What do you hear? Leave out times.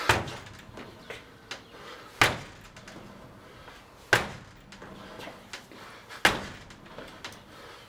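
A front door being kicked hard and slamming against its strike plate lock chain, which holds.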